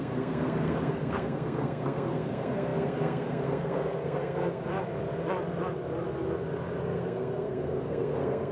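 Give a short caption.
Engines of a pack of micro mini sprint race cars running together at low speed, several overlapping pitches drifting gently up and down with no hard acceleration.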